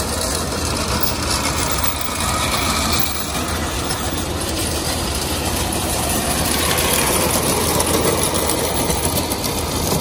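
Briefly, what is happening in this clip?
Garden-scale model train running on an outdoor layout: small electric motor whirring and wheels rattling over the track, with a steady low hum underneath.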